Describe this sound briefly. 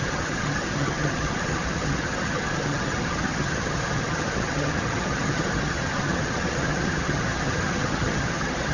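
Steady hiss of background noise on the recording, even in level, with no distinct clicks or other events.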